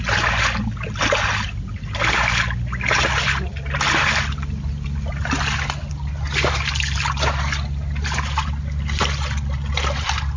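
Hands splashing and squelching in shallow muddy water: a string of short, irregular splashes over a steady low hum.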